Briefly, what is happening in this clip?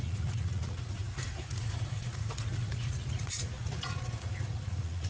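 Hands picking and snapping tender green shoots and dropping the pieces into a stainless steel bowl: scattered light snaps and ticks.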